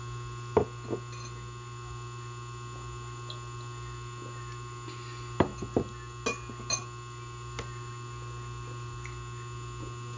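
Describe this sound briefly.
Steady electrical hum.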